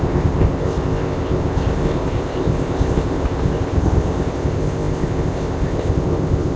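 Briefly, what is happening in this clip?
Steady low rumble of road and engine noise inside a moving vehicle's cabin while driving at road speed.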